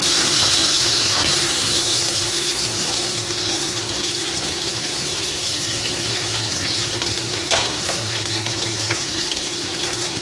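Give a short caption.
Chicken leg pieces frying in a pan of hot oil, a steady sizzle that slowly grows quieter; the pieces are almost fully fried.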